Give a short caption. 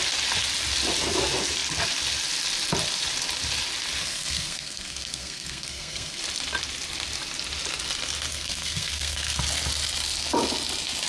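Sliced peppers, onion and carrot sizzling in a frying pan while a spatula stirs them: a steady hiss.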